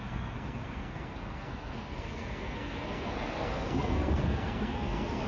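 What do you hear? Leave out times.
Road traffic passing close by: cars driving past.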